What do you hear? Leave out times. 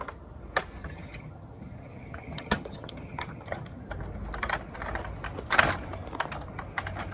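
Recycled-plastic True Grid paver grids clacking and snapping as they are set down on gravel and linked together by hand.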